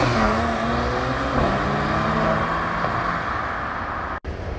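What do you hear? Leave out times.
Supercar engines accelerating hard in several short clips.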